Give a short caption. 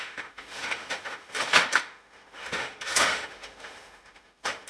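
Stiga Play Off table hockey game in play: rapid clicking and clattering of the steel rods, plastic players and puck, with sharp knocks, coming in bursts separated by short pauses.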